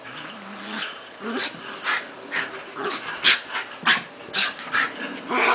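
Two Miniature Schnauzers play-wrestling, growling in a string of short growls with quick sharp sounds between them.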